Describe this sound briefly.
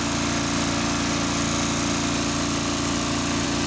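John Deere 425 lawn tractor's engine running steadily.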